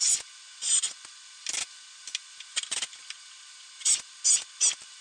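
Cordless drill/driver driving wood screws in a string of short, sharp bursts, about ten of them spaced irregularly.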